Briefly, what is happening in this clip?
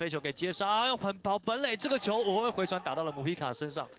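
Broadcast commentary: a man talking rapidly, his pitch swinging widely.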